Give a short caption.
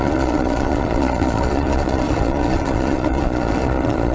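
Steady low-speed engine and rolling noise of a Nissan Frontier flat-towing a Max II 6x6 amphibious ATV, heard from the towed 6x6.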